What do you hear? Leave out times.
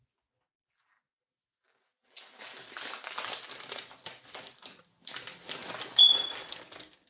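A person eating noodles close to a phone microphone.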